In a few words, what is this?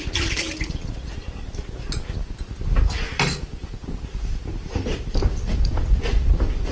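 sink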